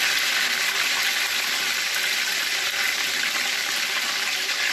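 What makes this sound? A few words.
frying oil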